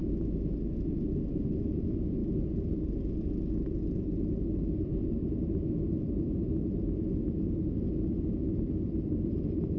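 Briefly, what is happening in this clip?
Boeing 737-800 cabin noise during the takeoff roll and lift-off: the engines at takeoff thrust together with the runway rumble, heard as a loud, steady low rumble.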